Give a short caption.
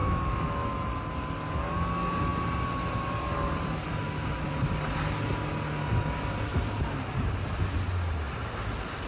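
Vehicle running.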